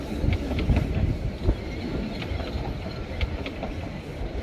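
Narrow-gauge passenger carriages rolling slowly past, wheels rumbling and clicking over the rail joints, with short high squeaks scattered through.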